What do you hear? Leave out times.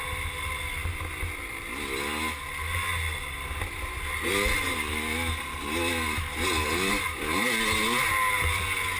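Dirt bike engine being ridden hard, revving up and dropping back again and again as the throttle is worked.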